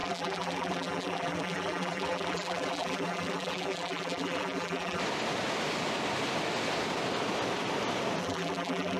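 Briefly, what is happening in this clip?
A waterfall rushing steadily: an even, unbroken hiss of falling water.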